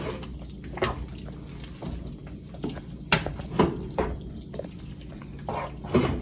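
Thick macaroni and cheese being mixed in a pot with a spoon: several short, wet squelches as the spoon works through it.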